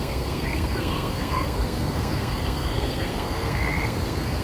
種瓜路, 桃米里 Puli Township - In the morning
Birds called, Chicken sounds
Zoom H2n MS+XY
6 May 2016, ~06:00